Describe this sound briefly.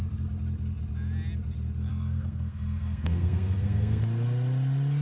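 Turbocharged VW Voyage engine with a straight exhaust, heard from inside the cabin, running under load.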